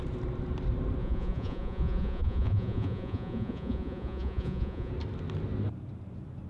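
Outdoor ambience: wind rumbling on the microphone over a steady hum, with scattered small crunches like footsteps on gravel. It drops suddenly to a quieter background about five and a half seconds in.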